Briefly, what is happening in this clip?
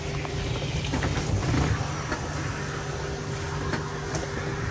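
Water spraying from a hand-held shower head onto a dog's wet coat and splashing into a plastic dog bath as the shampoo is rinsed out. A steady low hum runs underneath.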